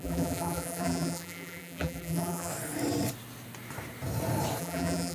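Steel knife blade scraped across a wet sharpening stone in short strokes, about six in all, each about half a second, with a small sharp click about one and a half seconds in.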